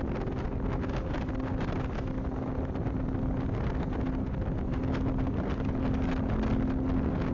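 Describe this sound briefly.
Road vehicle's engine running at speed, mixed with wind rushing over the microphone.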